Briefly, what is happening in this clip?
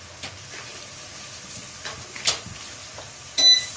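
Hands folding and pinching soft dough pastries on a floured wooden board.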